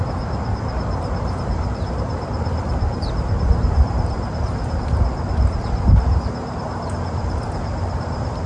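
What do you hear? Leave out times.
A steady, evenly pulsing high-pitched insect trill over a constant low outdoor rumble, with a few faint short bird chirps.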